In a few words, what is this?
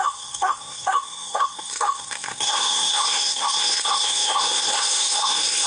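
waterhen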